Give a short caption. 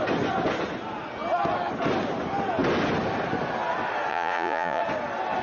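A wrestling crowd shouting and chanting all through, with sharp thuds from the ring at irregular moments, one standing out in loudness early on.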